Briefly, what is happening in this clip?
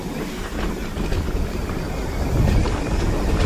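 Mountain bike rolling fast down a dirt singletrack: wind rumbling on the microphone and tyres running over the dirt, with short rattles and knocks from the bike over bumps.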